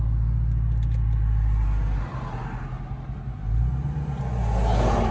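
Dodge Charger Scat Pack's 392 Hemi V8 idling with a deep, steady rumble. It drops in level about one and a half seconds in, then swells briefly twice near the end.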